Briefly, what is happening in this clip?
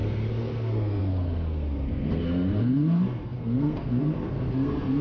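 Yamaha YXZ1000R SS SE side-by-side's three-cylinder engine being driven.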